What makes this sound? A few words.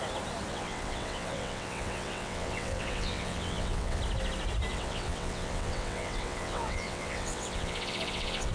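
songbird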